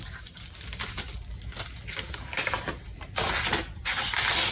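Cut-out pieces of a paper template, held down with clear packing tape, being peeled off a wooden board: faint crinkling and tearing rasps, longer and louder near the end.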